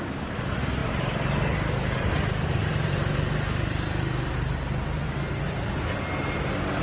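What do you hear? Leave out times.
Road traffic.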